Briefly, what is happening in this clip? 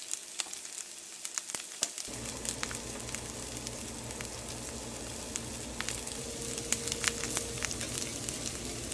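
Oil sizzling and crackling in a pan as sliced garlic and dried chilies fry.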